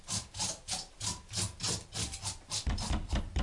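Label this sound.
knife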